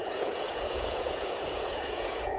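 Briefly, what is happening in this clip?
Radio-controlled Taigen M41 Walker Bulldog tank driving over loose dirt: electric drive motors and gearboxes running with the scraping and rattling of the tracks.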